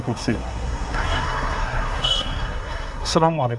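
Yamaha motorcycle engine running as the bike rides along, a steady low rumble with wind and road noise on the helmet-level camera that grows louder about half a second in. A short high beep sounds briefly near the middle.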